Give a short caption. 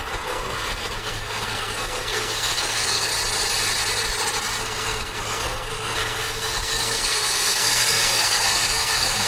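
Turbocharged Toyota Avanza running at speed: a steady engine drone under a wide hiss of road and wind noise, with a thin high whistle that rises and falls.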